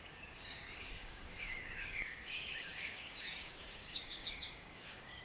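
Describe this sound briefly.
Many small birds chirping and twittering without a break, over a low steady background rumble.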